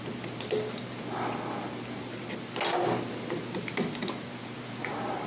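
Soldering work on a computer power supply's circuit board: faint, scattered small clicks and ticks of the soldering iron and board being handled, with one brief, louder noise about two and a half seconds in.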